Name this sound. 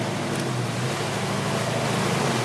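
off-road truck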